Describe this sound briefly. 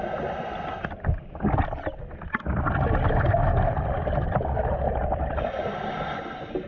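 Scuba diver breathing through a regulator, recorded underwater.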